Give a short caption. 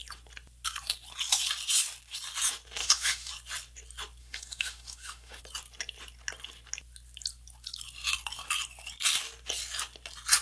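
Close-up crunching and chewing of crisp green meringue cookies.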